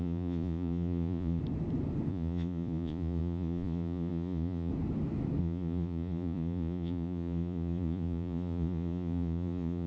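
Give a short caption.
Steady cabin noise of a jet airliner climbing after takeoff: a low, even drone of engines and airflow heard from inside the cabin.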